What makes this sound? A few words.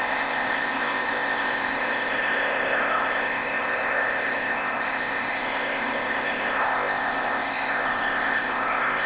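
heat gun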